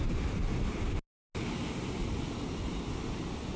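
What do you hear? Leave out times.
Ocean surf breaking and washing up a sandy beach in a steady wash of noise.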